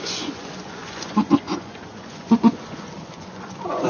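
A few short, soft, low bleats from goats, a mother goat with her newborn kids: one call right at the start, then two quick pairs of calls around the middle.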